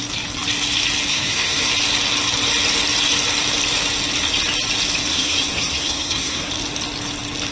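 Battered sturgeon chunks deep frying in hot oil in an electric deep fryer: a steady, bubbling sizzle.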